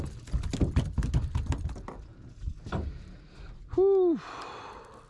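A freshly landed small bonito thrashing on a boat deck: a quick, irregular run of slaps and knocks against the deck for about three seconds, then a short grunt from the angler near the end.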